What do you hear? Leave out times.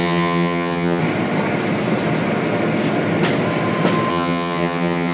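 Automated tunnel car wash machinery running: a steady mechanical din of motors, pumps and spraying water as cloth curtains and brushes work over a car, with a thin whine that comes and goes.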